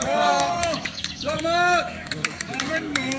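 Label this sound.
cricket players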